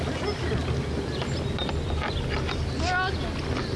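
Wind rumbling steadily on the microphone by open water, with a few sharp claps through the middle and a voice calling out near the end.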